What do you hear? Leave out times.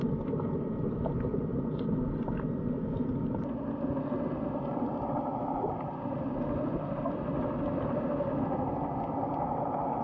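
Muffled underwater ambience picked up by a snorkeling camera: a steady low rush of water with a faint hum and a few small clicks.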